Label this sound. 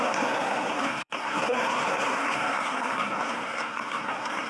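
applause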